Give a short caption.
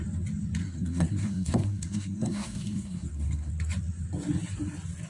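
A wooden spatula taps and scrapes against a nonstick frying pan while stirring cassava cakes in boiling palm-sugar syrup: scattered light knocks. Under them runs a steady, loud low rumble, engine-like.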